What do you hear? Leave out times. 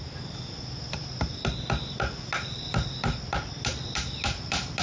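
Hammer blows on wood as nails are driven through a log into its round slab base: a few scattered strikes.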